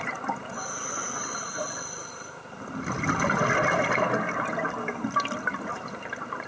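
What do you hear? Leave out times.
A scuba diver's regulator underwater: a short hiss on each inhalation.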